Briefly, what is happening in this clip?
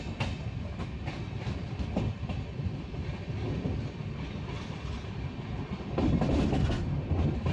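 Train wheels clattering over rail joints and points, over a steady rumble of the moving coaches.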